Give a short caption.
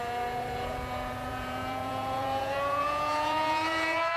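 Electric motor and propeller of a scratchbuilt depron RC plane, a Freewing Moray clone, in flight.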